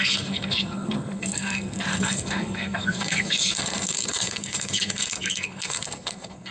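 Crinkling and crackling of a chocolate bar's metallised plastic wrapper (Cadbury Dairy Milk Silk Bubbly) as it is handled and turned in the hands, many small crackles close together, with birds chirping faintly in the background.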